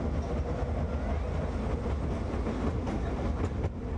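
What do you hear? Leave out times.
Small open-sided miniature ride-on train running steadily along its track, heard from inside the carriage as a continuous low rumble of wheels and metal frame.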